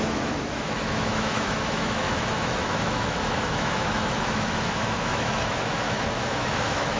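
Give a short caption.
Combine harvester at work harvesting wheat.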